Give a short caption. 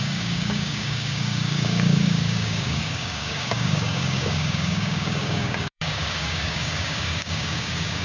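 Water poured onto the red-hot, rusted impeller hub of a water pump, hissing and sizzling as it flashes to steam.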